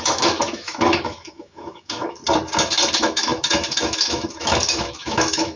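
Handling noise: irregular clicks, taps and light scuffs as a hand presses on and shifts a BSA Bantam D7's loosely fitted fuel tank over its wiring and cables.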